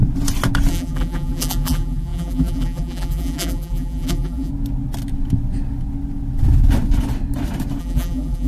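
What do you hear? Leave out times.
Small scattered clicks and taps of handling close to the microphone, as multimeter test probes, wires and a small earphone battery are picked up and knocked together, over a steady low hum.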